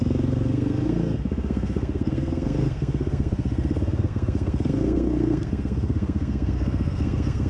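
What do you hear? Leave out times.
KTM dirt bike engine running at low revs with repeated throttle blips.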